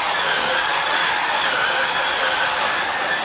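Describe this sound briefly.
Hurricane Spin Scrubber's rotary brush head spinning against the tile and grout of a shower floor: a steady motor whine over a scrubbing hiss.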